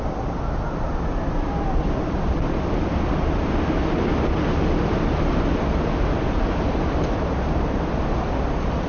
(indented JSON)
{
  "title": "White Rock Cr. Boulder Colorado 80301: Habitat Community Park - Windy Afternoon & cat",
  "date": "2013-02-01 14:00:00",
  "description": "6070 White Rock Cr. Boulder Colorado 80301: Habitat Community Park: February 1st 2:00pm. With my cat following me.",
  "latitude": "40.06",
  "longitude": "-105.21",
  "altitude": "1591",
  "timezone": "America/Denver"
}